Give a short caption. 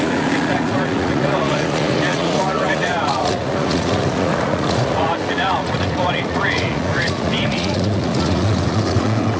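IMCA Modified race cars' V8 engines running on a dirt oval, their pitch rising and falling as they throttle through the turns and pass.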